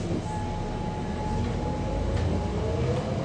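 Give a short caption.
Double-decker bus in motion, heard from inside on the upper deck: a continuous engine and road rumble.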